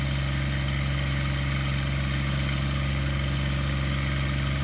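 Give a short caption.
John Deere 1025R sub-compact tractor's three-cylinder diesel engine running steadily while pulling a plow through the garden soil. Its note changes abruptly and gets quieter a few times.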